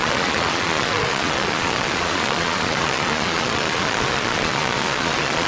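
Water rushing steadily over boulders in a shallow river below a weir's sluice gates: a constant, even rush of whitewater.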